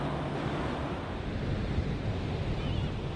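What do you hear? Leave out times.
Ocean surf breaking and washing up the beach, steady and fairly loud, with wind buffeting the microphone.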